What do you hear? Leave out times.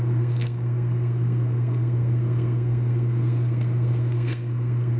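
A loud, steady low hum, over which pomelo pulp and membrane squish and crackle faintly as the fruit is pulled apart by hand.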